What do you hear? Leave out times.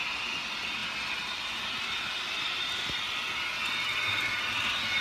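Märklin H0 model train running on the layout's track.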